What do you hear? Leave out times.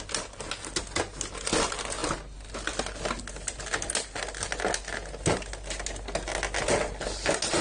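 Thin clear plastic blister packaging crinkling and clicking as hands pry the cover loose and lift it off the plastic tray, with many sharp crackles and snaps.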